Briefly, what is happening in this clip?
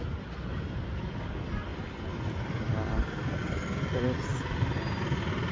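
Outdoor city ambience: a steady low rumble of distant traffic and wind, with a few brief higher chirps or squeaks.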